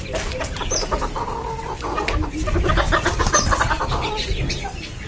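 Bantam chickens clucking in short, repeated calls, busiest about two and a half seconds in, with light scratching and pecking on concrete.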